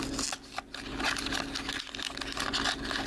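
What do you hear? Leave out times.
Hands opening a cardboard blind box and pulling out the foil bag inside: scattered taps and scrapes of cardboard.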